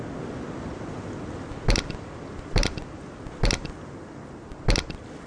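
Sledgehammer blows pounding a coconut on a rock: four sharp, loud strikes about a second apart, beginning about two seconds in.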